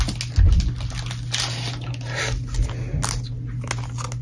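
A trading card being slid into a soft plastic penny sleeve: faint crinkling and rustling of thin plastic with small clicks of card handling, and a soft low thump about half a second in.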